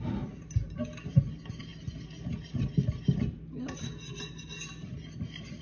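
Wire whisk beating pancake batter in a glass mixing bowl, with irregular clinks and knocks of the whisk against the glass.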